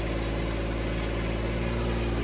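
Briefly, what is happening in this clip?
Kubota LX2610 compact tractor's three-cylinder diesel engine idling steadily.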